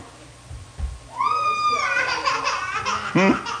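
A young child's high-pitched voice: one high call about one and a half seconds in that rises, holds and falls, then softer babbling. A low 'hmm' comes near the end.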